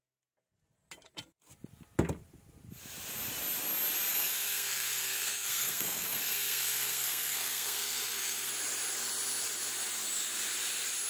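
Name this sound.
angle grinder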